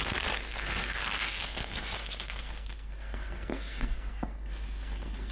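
Thin plastic shrink-wrap being pulled off a cardboard tablet box, crinkling and crackling densely for about the first two seconds, then in sparser crackles and a few clicks.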